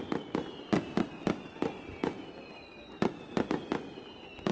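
Fireworks display: aerial shells bursting overhead in a rapid, irregular run of sharp bangs, about fifteen in all, with a short lull about halfway through. Faint high whistling tones glide slowly down behind the bangs.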